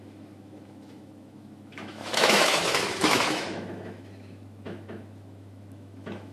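Wooden venetian blind being pulled up, a rattling rush of slats stacking that lasts about two seconds, followed by a few light knocks.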